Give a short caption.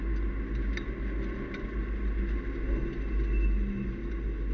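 Nissan 350Z's 3.5-litre V6 with a Nismo cat-back exhaust, heard from inside the cabin while the car is driven on track. The engine note falls and climbs again as it is driven hard, over a heavy low rumble of road and wind noise.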